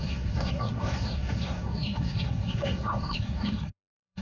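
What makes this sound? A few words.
chicken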